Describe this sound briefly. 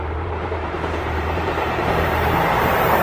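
Diesel express railcar running into a station, its engine rumble growing steadily louder.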